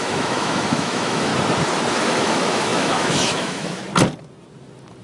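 Steady rushing wind and road noise recorded from inside a moving car, cutting in abruptly. About four seconds in there is a single sharp knock, after which only a faint hiss remains.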